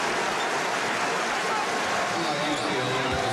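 Steady crowd noise filling a basketball arena, the massed voices of thousands of spectators, with a faint voice showing through near the end.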